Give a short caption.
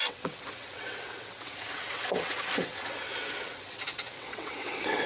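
Hands handling a diecast metal toy truck held upside down on a paper-towel-covered bench: faint rustling with a few sharp light clicks of fingers and metal, its baseplate pressed down while the glue sets.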